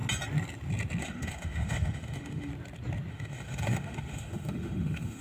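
Wind buffeting a phone's microphone, an uneven low rumble, with a few faint handling clicks.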